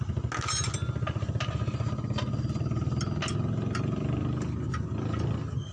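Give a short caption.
Wrench clicking and clinking on the clutch cover bolts of a Mitsubishi L300 as the clutch cover (pressure plate) is unbolted, with irregular metal clicks throughout over a steady low hum.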